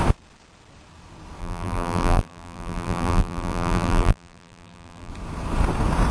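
Wind and road noise of a moving car. It cuts off sharply about every two seconds and then swells back up over the next second or two.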